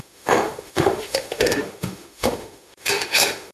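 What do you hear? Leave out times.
Glass jam jars, a metal screw lid and a metal spoon being handled on a tabletop.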